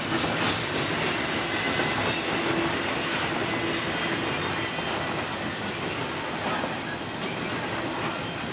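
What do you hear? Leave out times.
Freight train's autorack and double-stack container well cars rolling past: a steady rumble of steel wheels on rail, with sharp clacks now and then as wheels cross rail joints.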